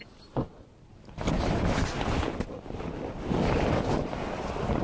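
Rustling of clothing being handled and folded, in two swells lasting a few seconds, after a single short click.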